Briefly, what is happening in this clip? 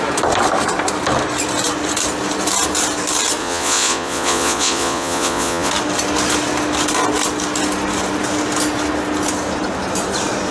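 Heavy-duty face lathe cutting a steel shaft.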